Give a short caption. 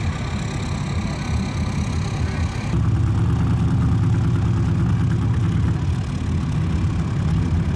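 Lifted off-road trucks' engines running steadily.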